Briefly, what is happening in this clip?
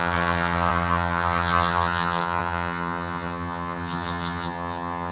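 A car that has just passed on the road fades away as it drives off.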